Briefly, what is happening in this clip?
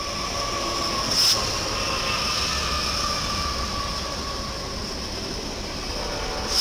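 BNSF diesel locomotives hauling an intermodal freight train past.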